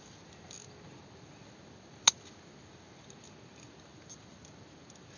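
Small scissors snipping berries out of a grape cluster to thin it: one sharp snip about two seconds in, with fainter clicks and rustling of the bunch around it.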